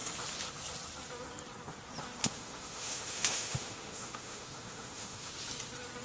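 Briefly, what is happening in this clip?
A flying insect buzzing, with a thin steady hum and a few short sharp clicks.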